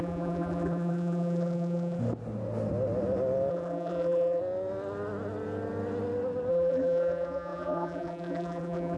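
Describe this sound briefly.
Motorcycle engines under way. The Kawasaki Z750's inline-four rises in pitch as it accelerates, falls as it slows, and rises again, with other bikes' engines overlapping at different pitches.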